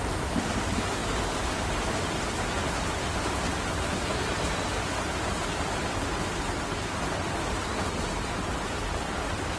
Rainfall on a wet day
field-recording, Rain, Storm, Weather